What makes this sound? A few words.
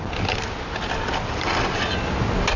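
shovel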